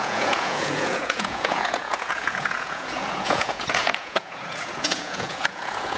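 Skateboard wheels rolling on the concrete of a skate bowl, a continuous noisy rumble, broken by several sharp clacks from the board.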